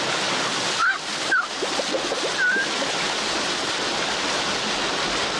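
Rushing water from a film soundtrack, a dense steady wash like a torrential jungle downpour or mud torrent. A few short high squeals sound over it, and there are two sudden loud splashing hits a little after half a second in.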